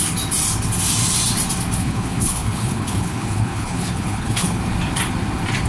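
MTR M-Train electric multiple unit heard from inside a car as it pulls out of a station and gathers speed: a steady running rumble with a faint whine, and several brief hisses and clicks.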